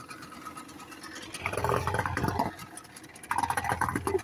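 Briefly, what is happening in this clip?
Yamaha 40 hp outboard motor running steadily under way, pushing the boat on a size-15 propeller, with a steady whine over the engine note.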